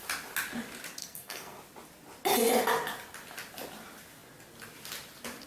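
Headphones being handled and pulled on, a run of small clicks and rustles, then a short burst of laughter about two and a half seconds in.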